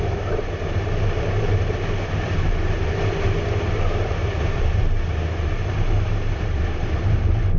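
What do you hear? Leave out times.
McLaren MP4-12C Spider's twin-turbo V8 idling.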